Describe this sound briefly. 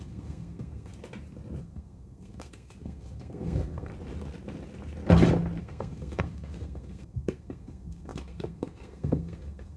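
Blocks of dry gym chalk being crushed and crumbled in bare hands: a dense run of crunching with many sharp snaps.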